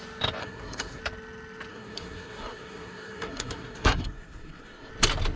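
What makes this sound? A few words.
handling noise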